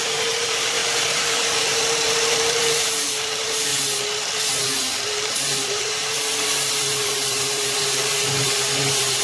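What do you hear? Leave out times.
Corded electric angle grinder running steadily with a whine, its abrasive disc grinding and shaping a fiberglass patch on a golf cart's front body panel.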